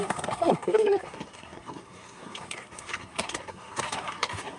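A dog whining briefly in the first second, short sliding cries and a held note, then scattered light clicks and taps.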